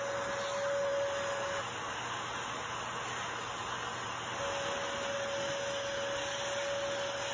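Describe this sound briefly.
Vacuum cleaner running steadily, its floor head being drawn over a dog's fur.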